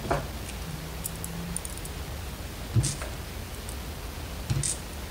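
Three faint, sharp clicks of tweezers and tiny metal parts against an Assa Twin 5700 lock cylinder as it is taken apart: one about half a second in, a louder one a little past the middle, and one near the end.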